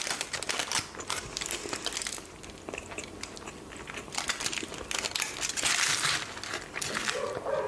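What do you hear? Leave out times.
Close-up chewing of a mouthful of sandwich, with aluminium foil crinkling around it in the hands.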